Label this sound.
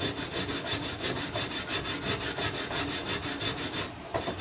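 scraping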